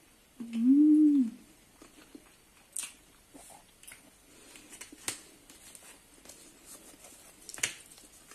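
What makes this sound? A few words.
person eating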